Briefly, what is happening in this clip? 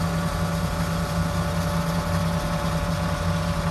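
1953 Dodge B4 pickup's flathead six-cylinder engine idling steadily.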